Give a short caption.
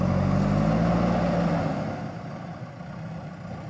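JCB 3DX backhoe loader's diesel engine working as the front loader bucket pushes and lifts soil.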